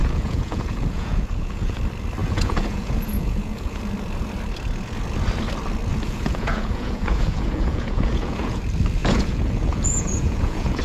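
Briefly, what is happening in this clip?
Mountain bike riding down a dirt trail: wind rushing over the microphone, tyres rumbling and the bike rattling over roots and bumps.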